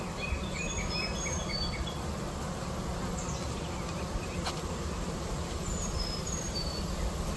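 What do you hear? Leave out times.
Honeybees humming around an open Layens hive.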